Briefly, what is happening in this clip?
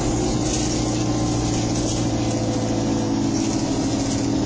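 A moving Stagecoach Manchester bus, fleet number 27624, heard from inside the passenger saloon. Its diesel engine runs steadily under load.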